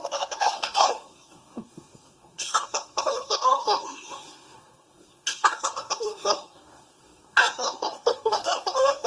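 A baby laughing hard in four bursts, each a quick run of breathy laughs with short pauses between them.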